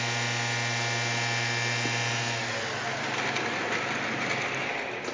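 Machine-shop machinery running with a steady hum: a strong low drone with many overtones. About two and a half seconds in, the hum gives way to a hissier, rushing noise that fades near the end.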